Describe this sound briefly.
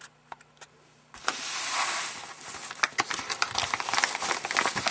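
Crinkling and rustling of something being handled, with many small clicks.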